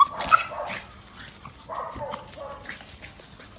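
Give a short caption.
A dog barking and whining.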